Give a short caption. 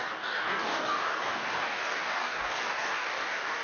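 Studio audience applauding.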